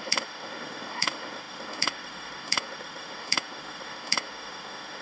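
Six sharp computer mouse clicks, about one every three-quarters of a second, each placing the next point of a polyline being drawn, over a faint steady hum.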